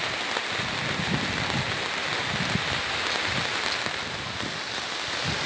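Heavy rain falling on clear plastic sheeting overhead, a steady dense patter. The level drops suddenly just before the end.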